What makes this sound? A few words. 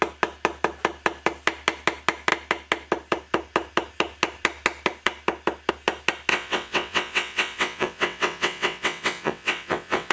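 hammer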